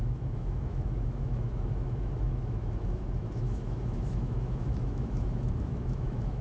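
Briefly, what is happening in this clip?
Steady low rumble of a car, with blizzard wind mixed in.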